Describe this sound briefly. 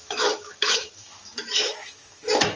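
A spatula stirring and scraping peas through thick, frying masala paste in a steel kadhai, in a series of short, irregular strokes.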